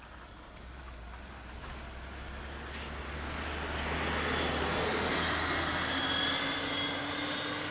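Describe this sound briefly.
A motor vehicle driving past close by.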